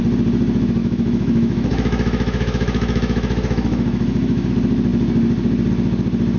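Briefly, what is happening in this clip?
Honda CBR500R's parallel-twin engine idling through a cheap KO Lightning slip-on exhaust with its dB killer fitted, the muffler held loosely on by hand; still really loud despite the dB killer.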